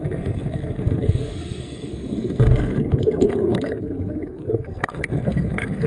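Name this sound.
air bubbles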